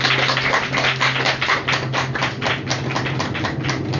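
Small audience applauding, with individual claps audible, dying away near the end.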